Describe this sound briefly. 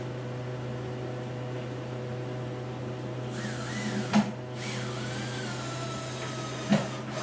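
Handheld power drill boring a pilot hole into three-quarter-inch melamine board.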